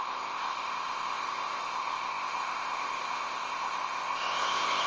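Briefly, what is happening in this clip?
Hair dryer blowing steadily with a high whine.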